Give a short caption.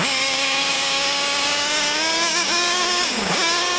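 A small high-revving engine.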